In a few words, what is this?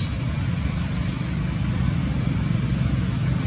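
ambient noise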